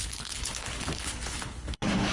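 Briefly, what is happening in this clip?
Golden retriever puppy biting and shaking a plush toy.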